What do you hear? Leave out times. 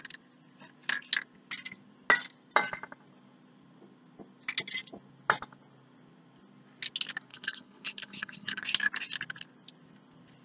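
Clusters of short, quick scratching strokes, typical of a thin blade scraping rays into wet spray paint on poster paper, mixed with light clinks of small paint caps and containers being handled. The strokes come in bursts.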